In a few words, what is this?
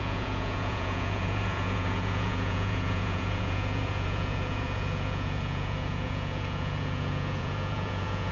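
bulldozer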